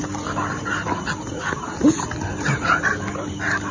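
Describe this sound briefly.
Dogs play-fighting, giving a few short whimpers and yips.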